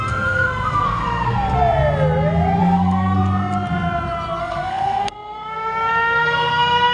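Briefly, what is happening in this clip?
Fire sirens.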